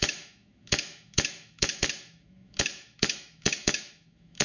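WE Baby Hi-Capa 3.8 green-gas blowback airsoft pistol firing a quick string of about a dozen shots, two or three a second, each a sharp crack of gas and the slide cycling. The blowback is hard.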